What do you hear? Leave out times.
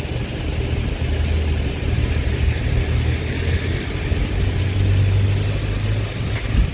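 Low, steady rumble of a passing motor vehicle.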